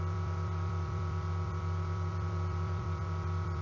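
Steady electrical hum in the recording: a low drone with fainter steady high-pitched tones above it, and no other sound.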